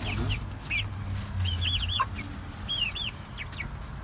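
Young chickens peeping and cheeping: short, high, arched chirps in quick clusters of two to four, coming every second or so.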